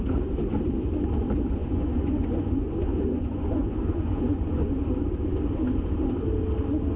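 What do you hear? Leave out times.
Kurobe Gorge Railway narrow-gauge train running steadily along the track, heard from inside an open-sided passenger car: a continuous low wheel-and-rail rumble with faint scattered clicks.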